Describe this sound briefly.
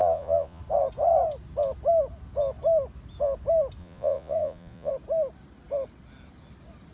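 Spotted doves cooing.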